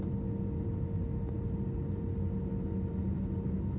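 A jet airliner's engines heard from inside the cabin: a loud, steady drone with a constant low hum.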